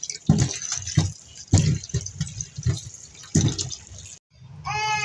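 Tap water running onto potatoes in a steel bowl in a stainless-steel sink, splashing unevenly as hands rub them clean. The water sound cuts off a little past three and a half seconds in, and near the end a long, high pitched wail begins.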